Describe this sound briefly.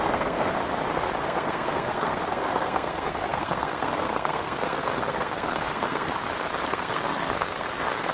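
Heavy rain falling on a river's surface: a steady, even hiss of countless drops.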